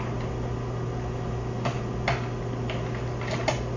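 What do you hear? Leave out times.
Typing on a computer keyboard: irregular key clicks, some in quick runs.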